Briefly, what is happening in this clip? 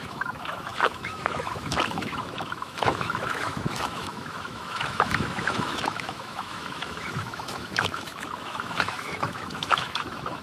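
Kayak being paddled on calm water: paddle blades dipping and dripping, with water splashing and lapping against the plastic hull in a steady, irregular patter.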